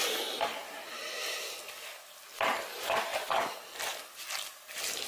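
A spoon stirring and scraping crumbly yeast dough with grated cheese in a plastic bowl, with a few sharp knocks of the spoon against the bowl about two and a half to three and a half seconds in.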